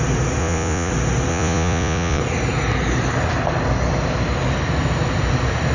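TIG welding arc tacking a carbon steel pipe into a socket fitting: a steady hiss that cuts off with a click about two and a half seconds in as the arc is broken. A low steady hum carries on after, with a second small click with a short tone near the end.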